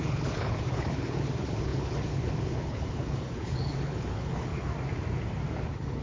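Diesel locomotive's engine rumbling steadily as it hauls a passenger train away from the station.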